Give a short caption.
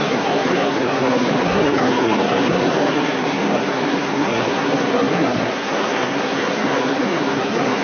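Steady rush of moving water mixed with wind.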